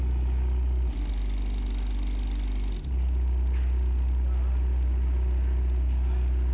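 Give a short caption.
Newly installed Pioneer car subwoofer playing loud, deep, sustained bass notes.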